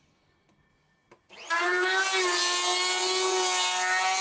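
Total TL7508226 750 W electric hand planer switched on with a click about a second in, then running at full speed with a steady high whine while shaving the edge of a board at a half-millimetre cut. The sound drops sharply near the end as the cut stops and the motor begins to wind down.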